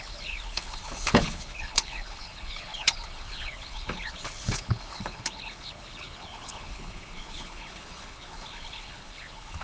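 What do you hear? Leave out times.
Wild birds calling and chirping steadily, with scattered sharp clicks and snaps among them.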